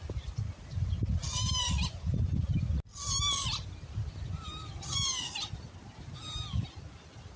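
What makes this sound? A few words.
lapwing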